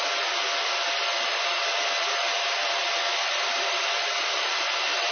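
Cooling fans of a Silver Fish 28MH Litecoin mining machine running at full speed: a steady rush of air with a faint steady whine at a few pitches, around 65 dB on a noise meter.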